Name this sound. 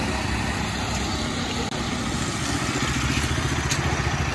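motorcycle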